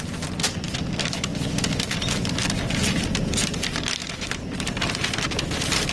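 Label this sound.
paper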